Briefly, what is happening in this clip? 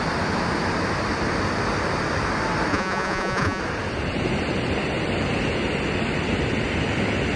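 Waterfall pouring close by onto rock and a plunge pool, a steady heavy rush of splashing water heard from beneath the falling curtain.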